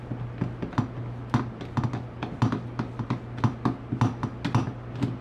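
Hand driver turning out a small hex bolt from a metal fuse end cap: light, irregular metallic clicks and ticks, a few louder than the rest.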